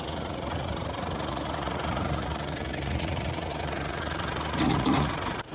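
A vehicle engine idling steadily. A brief, louder voice-like sound comes about four and a half seconds in.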